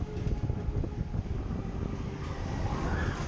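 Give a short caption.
Space Mountain indoor roller coaster running along its track in the dark: a steady, loud rumble and rattle of the wheels on the rails.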